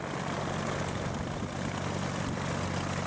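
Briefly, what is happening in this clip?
Chevrolet auto-conversion aircraft engine on a test stand, turning a propeller, just after starting.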